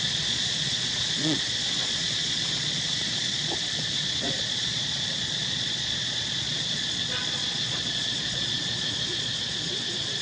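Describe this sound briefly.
Steady high-pitched chorus of insects, such as cicadas or crickets, droning without a break.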